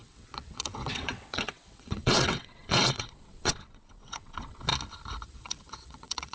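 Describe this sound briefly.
Handling noise from filming gear close to the microphone: scattered clicks, taps and rustles.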